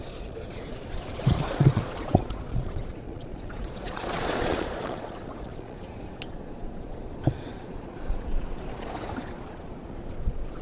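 Rushing river water below a spillway, a steady noisy wash, with a few low knocks from handling about one to two seconds in and a brief louder rush about four seconds in. Wind buffets the microphone in low rumbles near the end.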